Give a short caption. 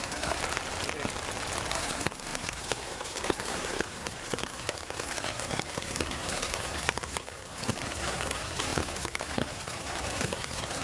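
Steady rain, with a dense ticking of drops on umbrellas and wet ground.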